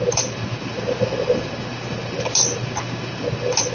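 Computer mouse clicking three times, short sharp clicks a second or two apart.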